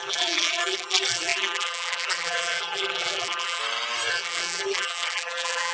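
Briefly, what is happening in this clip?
Handheld rotary tool with a cutting wheel whining as it cuts through the clear plastic juicer housing. Its pitch sags and recovers several times as the wheel bites into the plastic.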